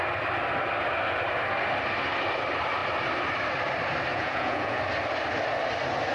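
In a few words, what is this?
aircraft engine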